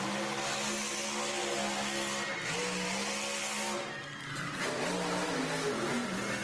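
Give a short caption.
Monster truck engine revving hard again and again.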